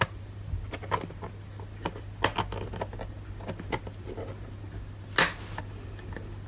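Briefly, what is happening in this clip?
Sparse clicks and taps of a clear plastic tub enclosure's lid being held down and handled.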